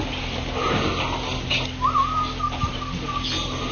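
Low steady electrical hum from the stage amplifiers while the band gets ready, with a thin high tone that wavers, rises about halfway through and then holds.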